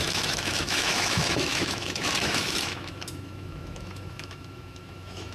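Clear plastic bag crinkling as beef bones are handled and pulled out of it, stopping a little after two and a half seconds in.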